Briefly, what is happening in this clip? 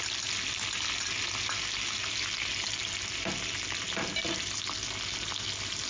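Oil sizzling in a small cast-iron skillet as butter and garlic cloves fry.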